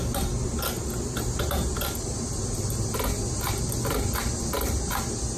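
A run of irregular light clicks and ticks from a Hampton Bay Tripoli ceiling fan's pull-chain switch and swinging chains as the fan is pulled on and starts turning.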